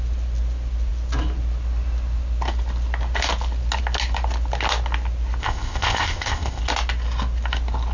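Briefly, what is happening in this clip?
Metal spoons clicking and scraping against each other and a non-stick frying pan as a lump of miso is worked off a spoon into the seasoning liquid.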